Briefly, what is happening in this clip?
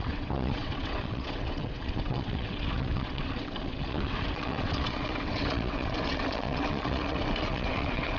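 Mountain bike riding on a dirt road: tyre noise on the sandy, stony surface with frequent knocks and rattles from the bike over bumps, and wind on the microphone.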